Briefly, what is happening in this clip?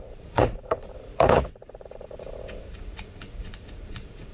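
Metal tools and engine parts clinking and knocking as a two-stroke motorcycle engine is taken apart on a workbench. About twenty sharp knocks come at uneven intervals, bunched in two clusters.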